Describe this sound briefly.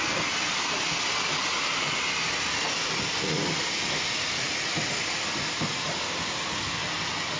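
GWR 1400 class 0-4-2T tank engine No. 1450 pulling away with its auto coach, cylinder drain cocks open: a loud, steady hiss of steam with a few clanks from the wheels and couplings.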